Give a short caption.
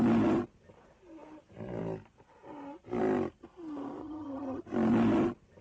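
Rhinoceros calls.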